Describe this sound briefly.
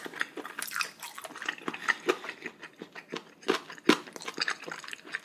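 Close-miked eating: noodles slurped in a few loud bursts.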